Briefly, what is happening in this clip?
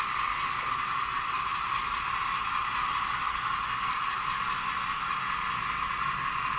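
HO-scale 48 class diesel model locomotive running forward under DCC sound control: a steady mechanical running sound from the model and its small onboard sound speaker.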